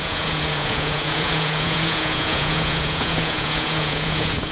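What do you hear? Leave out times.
Multirotor drone's motors and propellers humming steadily close to the microphone, with a slight wavering in pitch and some wind rush.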